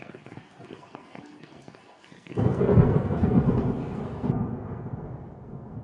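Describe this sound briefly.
Rain falling steadily, drops pattering on broad wet pothos leaves.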